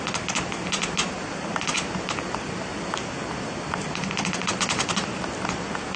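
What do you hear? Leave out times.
Domestic cat chattering while staring upward: runs of quick, dry clicks from its jaw and teeth, coming in several short bursts.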